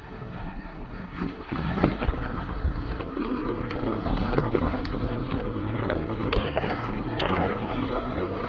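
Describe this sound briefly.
Mountain bike riding down a wet trail, heard from a GoPro on the rider: wind buffeting the microphone over the rumble of the tyres, with sharp rattles and knocks from the bike over rough ground.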